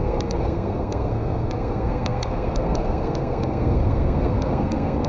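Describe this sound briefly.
Riding noise from a Giant Iguana mountain bike on a paved road: wind rushing over the microphone and tyre noise, with frequent short clicks and rattles from the bike.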